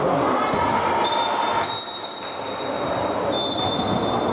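Basketball game sounds in an echoing sports hall: the ball bouncing on the wooden court over a steady background noise from the hall.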